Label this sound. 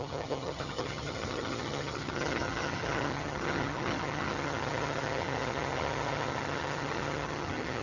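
tractor engine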